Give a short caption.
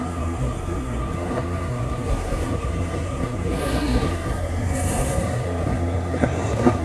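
Steady electrical mains hum with several faint constant tones.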